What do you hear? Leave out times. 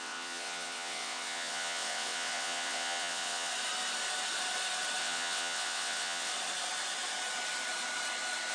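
Remington hand-held hair dryer running steadily: a constant rush of blown air with a thin steady whine under it.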